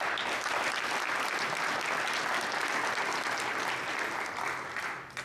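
Audience applauding. The clapping starts abruptly and dies away over about five seconds.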